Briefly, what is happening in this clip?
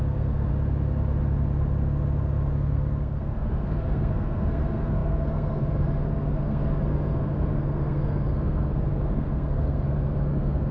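In-cab drone of a Ford F350's 7.3-litre turbo-diesel V8 cruising at highway speed, with steady tyre and road noise. The low engine hum shifts a few times along the way.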